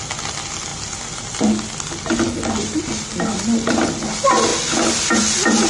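Black spatula stirring and scraping chopped onions and tomatoes around a nonstick kadai, in repeated strokes that start about one and a half seconds in, over the sizzle of the frying oil, which grows louder about halfway through.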